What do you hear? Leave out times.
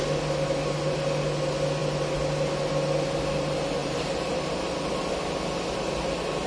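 Steady machinery hum and noise in a heat-treatment furnace shop around an open gas carburising furnace, with a few brief knocks.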